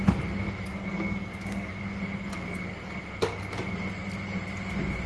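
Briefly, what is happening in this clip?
Spotted doves shifting in bamboo cages.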